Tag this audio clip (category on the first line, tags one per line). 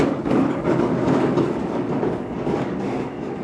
Sound effects > Objects / House appliances
big
cart
pass-by
Phone-recording